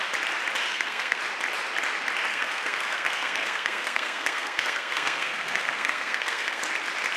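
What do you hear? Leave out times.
Audience applauding, a dense steady clapping that goes on without a break.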